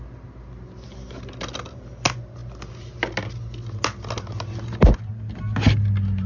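Plastic Blu-ray cases being handled: a run of sharp clicks and knocks, with one loud thump about five seconds in.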